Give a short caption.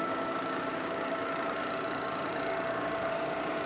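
Milling machine running steadily, its spinning cutter skimming a weld-repaired aluminum Harley panhead engine case: a constant machine hum with a high steady whine, cutting through the weld's porosity and delamination.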